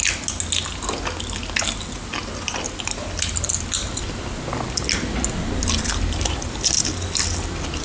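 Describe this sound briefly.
Close-miked chewing of soft sweets: many irregular wet clicks and mouth smacks, over a low steady hum.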